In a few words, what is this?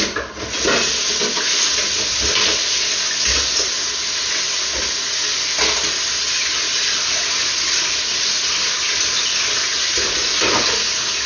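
water tap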